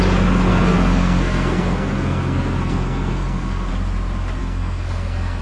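A vehicle engine running steadily with a low, even hum that eases off a little over the last few seconds.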